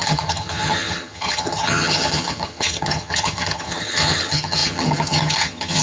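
Small plastic action-figure parts being handled and fitted together, making light scraping and scattered clicks. A quick cluster of sharp clicks comes about six seconds in as a piece is pressed into place.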